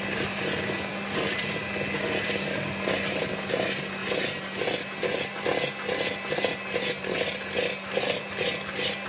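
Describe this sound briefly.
Hamilton Beach electric hand mixer running at a steady speed.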